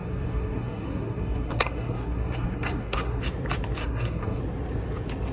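Plastic clicks and handling sounds of a DJI Osmo Mobile SE smartphone gimbal being unfolded and its extension rod pulled out: one sharp click about one and a half seconds in, then a quick run of lighter clicks.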